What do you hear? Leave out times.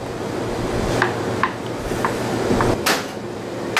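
Steady machine hum of a bakery workroom.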